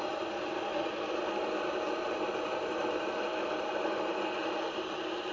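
Electric espresso grinder motor running steadily as it grinds a dose of coffee into the portafilter, starting abruptly.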